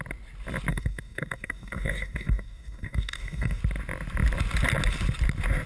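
Skis running through deep powder snow and brushing through low shrubs: a rough, uneven run of swishes and scrapes, loudest about four and a half seconds in.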